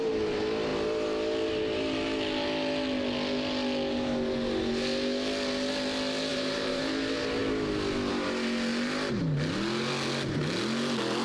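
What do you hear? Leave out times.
Mega truck engine running at high revs.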